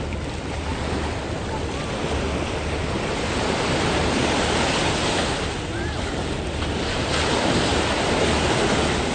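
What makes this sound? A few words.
ocean waves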